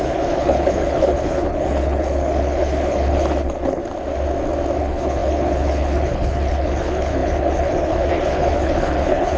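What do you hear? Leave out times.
Wind rumbling on an action camera's microphone during a bicycle ride along a city street, with steady tyre and road noise and traffic passing.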